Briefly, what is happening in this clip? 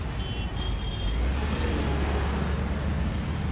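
Steady road traffic, with cars and other motor vehicles passing close by on a multi-lane city road.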